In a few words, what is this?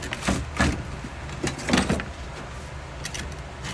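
hand tool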